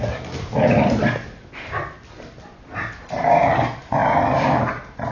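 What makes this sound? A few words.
dog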